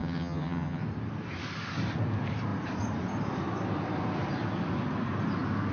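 Steady outdoor background noise, a low rumble with a hiss over it, swelling briefly about two seconds in.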